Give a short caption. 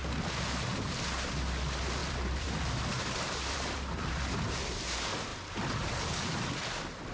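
A boat under way, its bow wave rushing and splashing along the hull in uneven surges, with wind buffeting the microphone.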